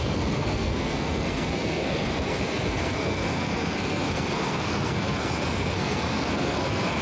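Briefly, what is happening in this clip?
Rushing river water, a steady, unbroken noise.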